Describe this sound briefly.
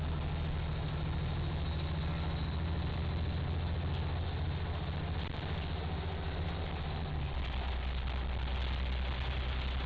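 Volvo 7700A articulated city bus engine running loudly under way, heard from inside the passenger cabin, its low note shifting up and down in steps.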